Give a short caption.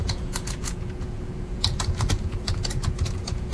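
Typing on a computer keyboard: irregular runs of key clicks throughout, over a faint steady hum.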